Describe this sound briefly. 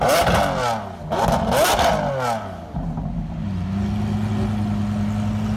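Lamborghini Aventador SVJ's V12 with a Ryft aftermarket exhaust, loud.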